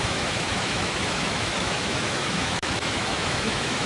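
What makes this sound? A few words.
stream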